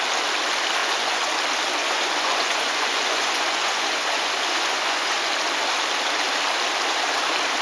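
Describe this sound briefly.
Shallow creek water running steadily over rocks in a riffle.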